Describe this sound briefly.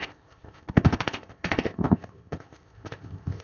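Hammer knocks on a wooden strip to drive the frame loose from a cured epoxy casting, coming in irregular groups of sharp raps.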